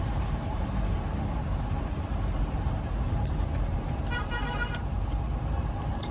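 Vehicle driving over a rough dirt road, heard from inside the cab: steady engine and road rumble, with a horn sounding once, briefly, about two-thirds of the way through.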